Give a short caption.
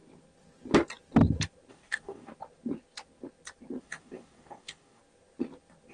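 Close-up crunching and chewing of unripe green mango slices.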